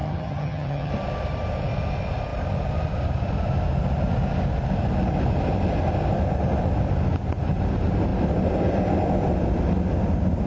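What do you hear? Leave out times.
Jet airliner's engines at takeoff thrust for departure.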